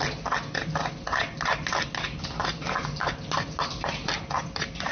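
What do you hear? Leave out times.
Metal spoon tapping and scraping against a small dish while spooning powder into a steel mixing bowl: a run of quick, irregular clicks and taps.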